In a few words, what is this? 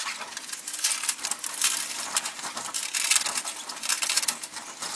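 plastic film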